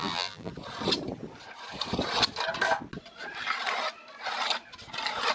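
Mason's steel trowel and metal straightedge scraping against a concrete wall and mortar, in a series of irregular scraping strokes.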